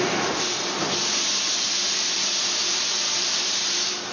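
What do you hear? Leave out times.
Haas Super Mini Mill CNC machining cell running with flood coolant, a steady whir and hiss with a few steady hum tones.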